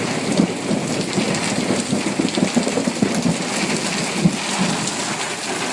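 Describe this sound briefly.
Heavy rain falling steadily on wet pavement and lawns, with thunder rumbling low underneath. The thunder swells a few times.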